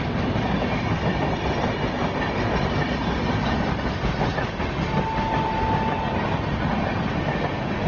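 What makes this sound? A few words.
passing train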